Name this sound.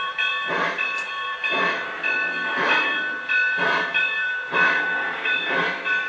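model train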